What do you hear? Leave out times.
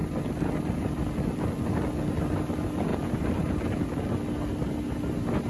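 Speedboat running fast with its engine holding one steady hum, water rushing and spraying past the hull and wind buffeting the microphone.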